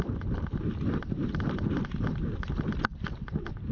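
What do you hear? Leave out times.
Footsteps of a person running, a fast irregular run of heavy thuds and clatter close to the microphone.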